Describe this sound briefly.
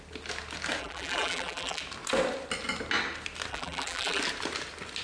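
Plastic frozen-food packaging crinkling and rustling as it is handled.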